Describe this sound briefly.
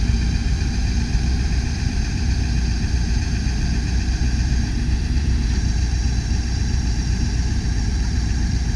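Ford F-550 bucket truck engine idling steadily while its hydraulic aerial boom is raised and extended, with a steady high whine over the low engine rumble.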